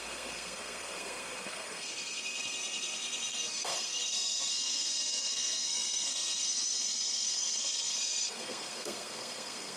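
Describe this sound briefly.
Stream water flowing steadily over rocks.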